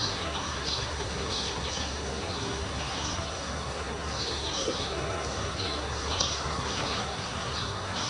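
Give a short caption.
Outdoor woodland ambience.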